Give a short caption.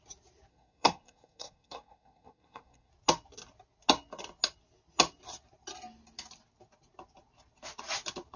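Small metal pick clicking and scraping against a car radio's circuit board and metal chassis as a chip is pried out of its socket. The clicks come at irregular intervals.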